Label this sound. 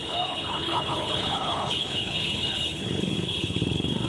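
motorcycles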